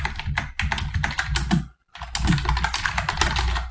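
Rapid typing on a computer keyboard: a fast run of keystrokes, with a brief break about halfway.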